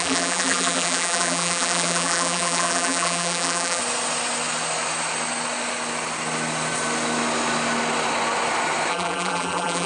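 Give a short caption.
Southern passenger multiple-unit trains at a station platform. The first part is quieter, with two short hisses.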